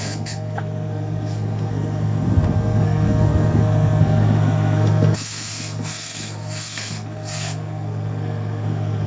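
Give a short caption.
Loud, steady hiss with a low hum underneath, most likely the stove burner under a pot of cooking dal.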